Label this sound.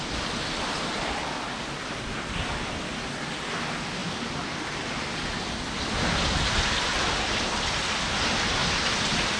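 waterwheel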